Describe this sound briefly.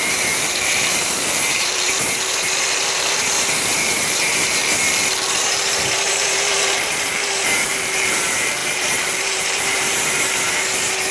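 Handheld electric angle grinder running continuously and grinding down the flux-core weld beads and slag on a welded steel sculpture: a steady motor whine under a harsh grinding rasp that rises and falls as the disc bites the metal.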